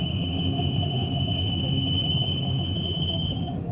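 Metal lathe cutting a steel workpiece: a steady high-pitched whine over the machine's low running rumble, the whine dying away just before the end.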